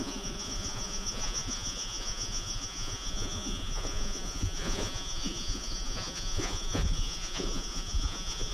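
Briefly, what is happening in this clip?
Night insects, crickets, chirring steadily: a fast pulsing high trill over a lower steady buzz. Scattered light knocks sound through it.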